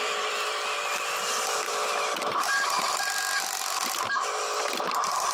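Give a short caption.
Huina RC dump truck's small electric motors and gears whirring steadily as it tips its bed and drives over dirt, with a few clicks and rattles along the way.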